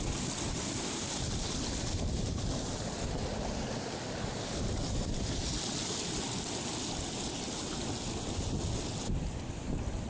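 Fast-flowing, calcium-rich hot-spring water rushing down a shallow channel and splashing around bare feet and legs, with an irregular low rumble beneath. Near the end the rushing hiss cuts away, leaving only the low rumble.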